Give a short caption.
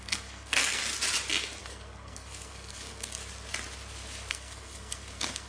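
Bubble wrap and plastic packaging crinkling and crackling in irregular bursts as it is cut and pulled off a cardboard box.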